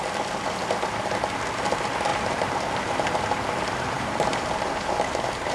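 Small mains transformer, submerged in water and overloaded with a shorted winding, humming steadily while scattered crackles and ticks come from the water around it as it heats.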